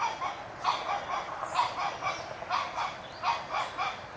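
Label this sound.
dog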